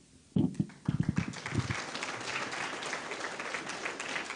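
A sharp thump and a few low knocks, then an audience applauding steadily.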